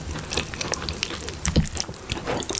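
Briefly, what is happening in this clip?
Fingers pulling apart and squishing saucy chicken curry and rice by hand: a string of wet, sticky clicks and squelches.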